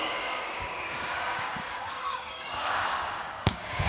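Arena crowd noise during a volleyball rally, with a single sharp smack of the ball being struck about three and a half seconds in.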